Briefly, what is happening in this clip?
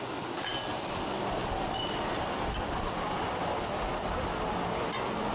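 Banana-and-egg roti frying on a flat griddle with a steady sizzle, and a metal spatula clicking and scraping against the griddle now and then.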